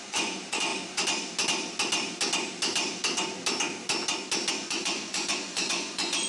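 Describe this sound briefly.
Hammer blows on the steel wheel hub of a truck, driving at a bearing cone that is stuck and will not come out while the hub is heated by a gas torch.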